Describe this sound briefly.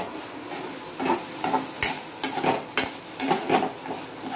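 Steel spatula scraping and knocking irregularly against a kadhai as chopped onions are stirred over a steady oil sizzle: onions frying in a spice tempering of bay leaves and dried red chilli.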